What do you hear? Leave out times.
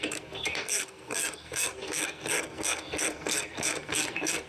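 A metal rod scraped rapidly back and forth inside a port of a Briggs & Stratton 625EX lawnmower engine's plastic intake housing.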